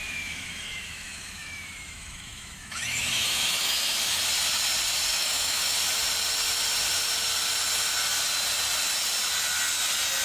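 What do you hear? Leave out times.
Corded circular saw cutting through a thick wooden post.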